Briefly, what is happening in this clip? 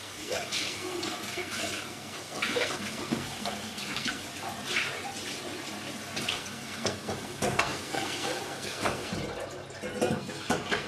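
Pots, pans and cutlery clattering in a kitchen sink as they are washed.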